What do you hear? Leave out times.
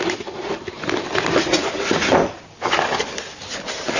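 Handling noise as polystyrene hive panels and plastic corner pieces are moved, set down and rubbed on a workbench: scattered knocks, scrapes and rubbing.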